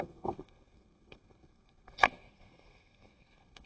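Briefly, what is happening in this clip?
Scattered knocks and clicks of gear being handled on a small boat.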